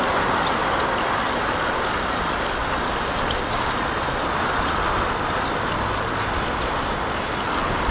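Steady rushing noise while riding a bicycle, from tyres and wind. Near the end, gusts of strong wind start buffeting the microphone with a low rumble.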